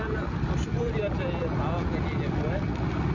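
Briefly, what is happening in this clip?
Steady rush of wind and road noise on a moving motorcycle, with a man's voice talking over it and partly buried by it.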